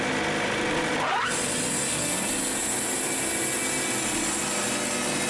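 Wood-Mizer LT70 band sawmill revving up, with a quick rising whine just over a second in. The band blade then cuts into the log with a steady high hiss over the engine.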